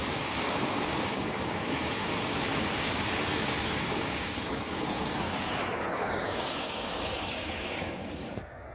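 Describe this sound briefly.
Gas torch flame hissing steadily while it heats a stainless AR-15 gas tube to burn it through.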